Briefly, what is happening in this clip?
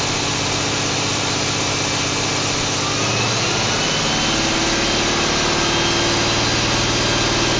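John Deere 8.1-litre inline-six marine turbodiesel running under load on an engine dynamometer.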